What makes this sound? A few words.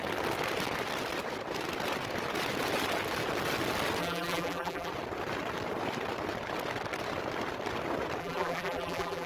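car road noise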